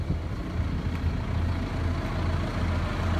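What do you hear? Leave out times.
Tractor diesel engine idling, a steady low rumble.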